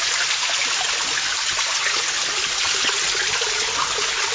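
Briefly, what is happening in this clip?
Steady rush of running and falling water in a limestone cave, close to the microphone.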